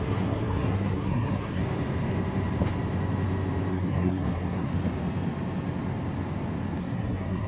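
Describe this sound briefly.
Cummins ISL9 diesel engine of a 2011 NABI 40-SFW transit bus, heard from on board while the bus is under way: a steady deep engine drone with road noise.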